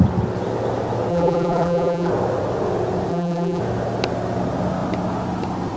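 Canadair CL-215 water bomber's two propeller engines droning steadily as it climbs away after takeoff, slowly fading. A brief thump of wind on the microphone right at the start.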